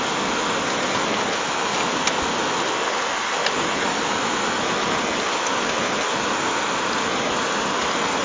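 Propane torch burning with a steady hiss while heating a copper radiator core, with a few faint clicks of pliers on the thin copper fins.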